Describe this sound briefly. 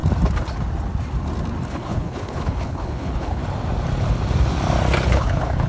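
Wind buffeting the microphone over the low rumble of a vehicle travelling on a gravel road.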